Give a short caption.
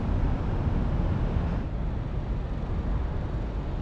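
Wind buffeting the microphone outdoors: an uneven low rumble over a steady hiss of open-air noise, with no clear engine tone.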